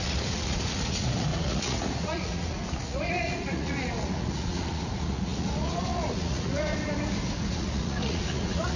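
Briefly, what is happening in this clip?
Airport terminal hall ambience.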